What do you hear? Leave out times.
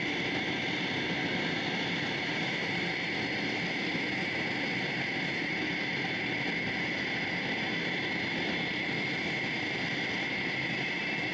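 The Pratt & Whitney Canada JT15D turbofans of a Cessna 550 Citation II running at taxi power. It is a steady jet whine with a strong high tone over a loud rushing noise, holding an even level.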